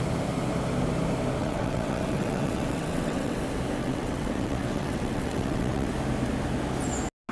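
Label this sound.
vehicle engine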